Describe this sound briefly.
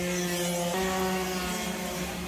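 Engines of 48cc racing motorcycles running hard down the track.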